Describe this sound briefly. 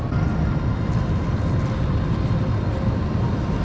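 Inline skate wheels rolling over brick paving.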